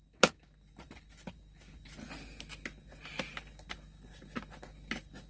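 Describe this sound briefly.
Scattered clicks, scrapes and knocks of a plastic USB charger socket being pushed and twisted by hand into a tight, hand-trimmed hole in a plastic dashboard panel.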